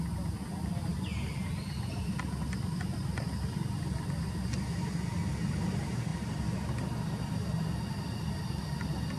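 Forest ambience at dusk: steady insect drone over a low, even rumble, with a few faint clicks and one short rising call about a second in.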